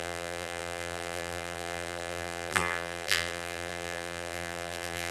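KitchenAid stand mixer running steadily at a turned-down speed, creaming butter, sugar and eggs in its steel bowl. About three seconds in, two sharp knocks half a second apart stand out above it.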